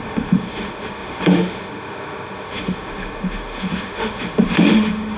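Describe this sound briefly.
Fingers scraping and gathering leftover rice off a plate.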